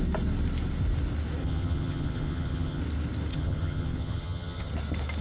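Buchimgae batter frying on a hot round griddle pan: a steady sizzle with scattered small pops, and a few sharper pops about four and a half seconds in.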